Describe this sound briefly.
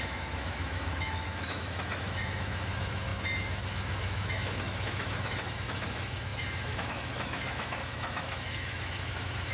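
Amtrak GE Genesis diesel locomotives pulling a passenger train slowly past at close range. The engines make a steady low rumble, and the wheels click rhythmically over rail joints.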